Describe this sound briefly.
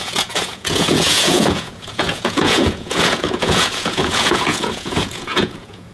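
Unboxing noises: foam packing pieces scraping out of a cardboard box and a plastic bag crinkling as a car stereo head unit is unwrapped, in irregular rustles and small knocks.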